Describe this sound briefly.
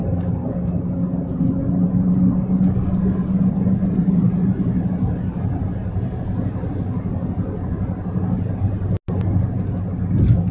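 Car cabin noise while driving: the engine and tyres make a steady low drone.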